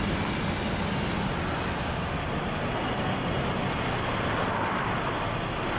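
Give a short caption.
Steady road noise inside a moving car at night.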